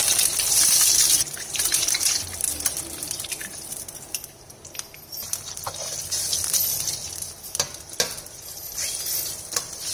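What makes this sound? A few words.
frying eggs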